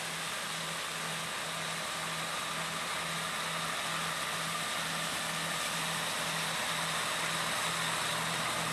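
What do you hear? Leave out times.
Hasatsan H2050 vacuum hazelnut harvester running while it picks up through three suction hoses.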